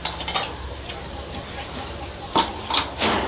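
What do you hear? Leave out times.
Crow pecking at and handling a small plastic toy held in its feet.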